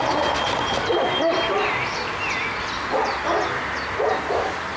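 Outdoor ambience with small birds chirping and a lower call repeated in short groups about three times.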